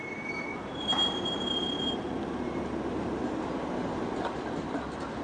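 A rail vehicle passing with a steady rushing noise that builds up. Two brief high squeals of the wheels come near the start, each lasting about a second.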